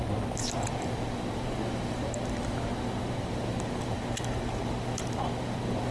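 A table knife scraping inside a plastic peanut butter jar as it scoops out peanut butter, with two sharp clicks of the blade against the jar near the end. A steady low electrical hum runs underneath.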